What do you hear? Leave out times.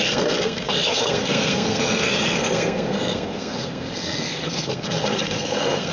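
Radio-controlled monster trucks racing on dirt: their electric motors and gearboxes whine, rising in pitch again and again as they accelerate.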